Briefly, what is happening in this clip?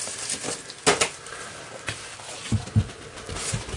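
Vinyl LP record jackets being handled and swapped, one still in shrink wrap: scattered light rustles and taps.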